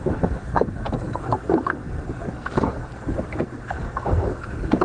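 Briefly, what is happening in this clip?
Water slapping and knocking irregularly against the hull of a small fishing boat as it rocks on the sea, with wind buffeting the microphone.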